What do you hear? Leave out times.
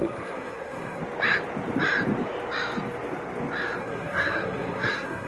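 A bird calling over and over.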